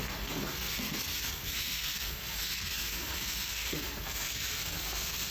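Disinfectant wipe rubbing over cabinet doors in repeated back-and-forth strokes, a swishing rub that rises and falls about once or twice a second, with a few light knocks.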